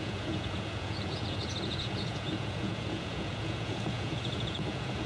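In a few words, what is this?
outdoor ambience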